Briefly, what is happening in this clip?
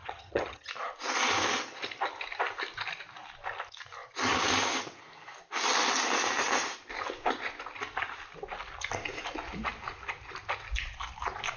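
A person slurping spicy ramen noodles in about five long pulls, with wet, clicky chewing between the slurps.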